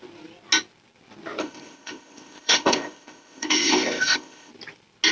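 Metal spoon stirring a thin mutton curry in a metal pot, scraping and clinking against the pot's side. There are two sharp, louder clinks, about a second in and near three seconds, and stretches of scraping later on.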